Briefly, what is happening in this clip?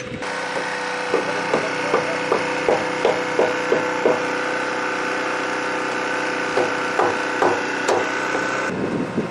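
Hammer blows on wood.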